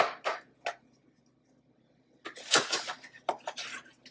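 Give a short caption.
Kitchen shears and a rack of pork ribs being handled in a disposable aluminium foil pan.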